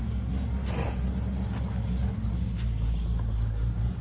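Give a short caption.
Insects buzzing steadily in a high, even band over a loud steady low drone of machinery.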